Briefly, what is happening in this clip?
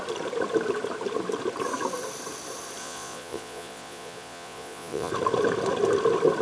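Scuba diver breathing through a regulator underwater.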